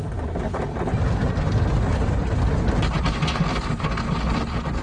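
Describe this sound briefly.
A car being washed, heard muffled from inside the cabin: water spray and foam washing over the windshield and body.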